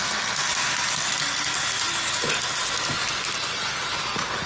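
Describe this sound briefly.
HO scale model train running round its sectional track.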